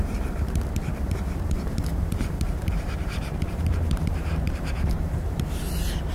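Stylus writing on a pen tablet: a string of small, irregular taps and scratches as a word is handwritten.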